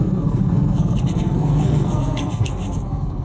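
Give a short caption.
Steady low engine rumble of nearby road traffic.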